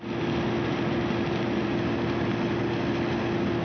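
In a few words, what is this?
combine harvester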